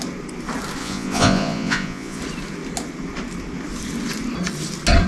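Light knocks and clinks of a pusher working fermented pepper pulp in a chinois sieve over a bowl, a few scattered strokes with the loudest pair about four and a half seconds in.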